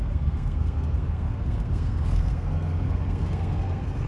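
Steady low rumble of a car engine and road noise in traffic, heard from inside a vehicle's cabin.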